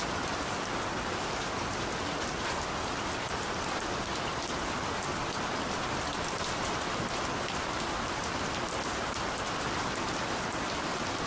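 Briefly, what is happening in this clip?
Steady rain falling on hard surfaces, an even hiss with scattered sharp drop clicks.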